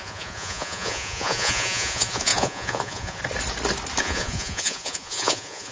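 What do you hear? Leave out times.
Steel V-bar ATV tire chain being pulled around and fitted onto a tire by hand. The links clink and rattle in irregular jangling clicks.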